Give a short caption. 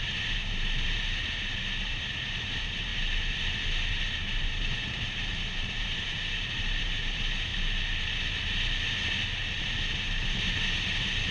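Car driving along a street, heard from a hood-mounted camera.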